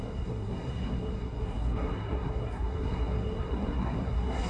Waiting for a train back to Frankfurt Oder.